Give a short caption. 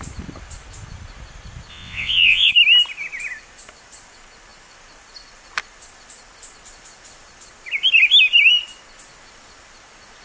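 Rufous-browed peppershrike (pitiguari) singing: two short warbled phrases.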